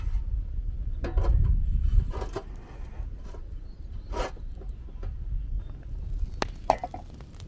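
Large thin metal tray handled on a wooden table, giving several short ringing, wobbling tones and a few knocks and clinks. A low rumble runs underneath.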